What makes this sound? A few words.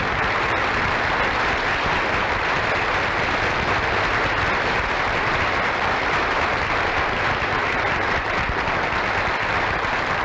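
applause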